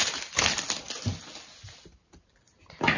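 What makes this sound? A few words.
card packet wrapper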